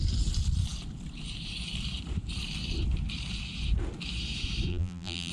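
Wind buffeting the microphone in a steady low rumble, over a hiss of water against a canoe's hull that comes and goes in short spells.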